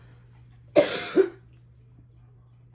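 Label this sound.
cough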